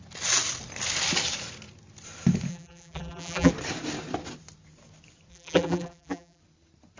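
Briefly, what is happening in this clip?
Tissue paper rustling and crinkling as sneakers are handled out of a cardboard shoebox, with a few short knocks from the box and shoes being moved and set down.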